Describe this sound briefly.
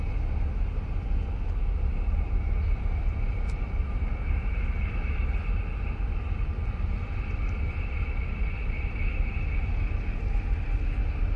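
Steady low rumble and faint hum of a large container ship's engines and machinery under way close by, mixed with wind buffeting the microphone. A few faint clicks are heard.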